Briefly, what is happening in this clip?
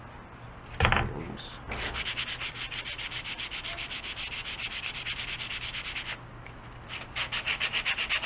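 Hand sanding block rubbing back and forth on a balsa model-airplane fuselage part, rounding off its edges: rapid, even strokes in three runs with two short pauses. A single knock comes just before the sanding starts.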